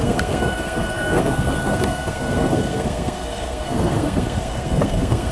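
Kansas City Southern diesel-electric freight locomotives passing close by, engines running with a loud, steady low rumble and a thin, steady high whine over it.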